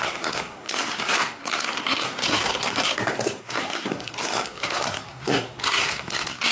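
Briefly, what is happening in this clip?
Clear plastic zip bags of action-camera mounts crinkling in irregular bursts as they are handled and shuffled.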